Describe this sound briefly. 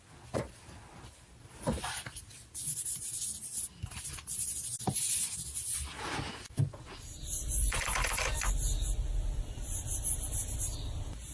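Hands handling the paper cards and thin plastic sheet of an iPad screen protector kit: scattered light taps and clicks.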